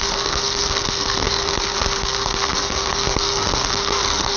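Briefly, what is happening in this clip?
Stick (shielded metal arc) welding with a 1/8-inch 7018 electrode at 125 amps, dragged along a cap bead: the arc gives a steady, dense crackle, with a steady hum under it.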